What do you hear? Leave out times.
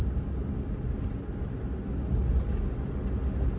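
Car driving along a road, heard inside the cabin: a steady low rumble of engine and tyres, with a few brief knocks along the way.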